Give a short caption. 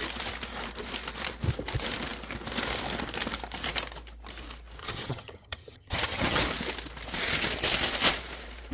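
Crumpled packing paper crinkling and rustling as it is handled and pulled out of a cardboard box, with short scrapes and knocks of the cardboard.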